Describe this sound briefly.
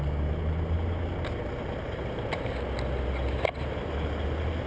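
Motorcycle riding at low speed, its engine running under a steady wind rumble on the microphone.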